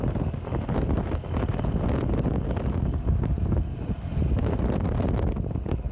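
Wind buffeting the microphone from inside a moving vehicle on a rough dirt road, over a low rumble of engine and tyres, with uneven jolts and rattles from the bumpy road.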